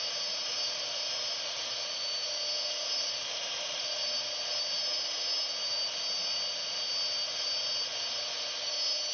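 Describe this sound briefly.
CNC router spindle running with its bit cutting grooves into a board: a steady rushing noise under a high whine that briefly drops out here and there.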